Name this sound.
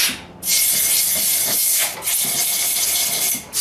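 air blow gun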